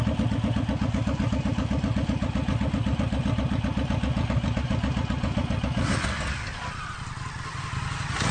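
Indian FTR 1200 motorcycle's V-twin engine running at low speed with a rapid, steady low pulsing beat. About two-thirds through, the sound changes to a lighter engine rising and falling in pitch, with one sharp knock near the end.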